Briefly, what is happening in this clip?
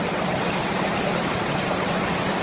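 A steady rushing noise, like running water, that holds the same level and never changes.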